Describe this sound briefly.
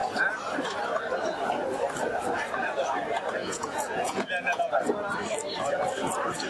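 Background chatter of several voices, with sharp clicks and cracks from a large catla carp being cut against an upright fixed blade.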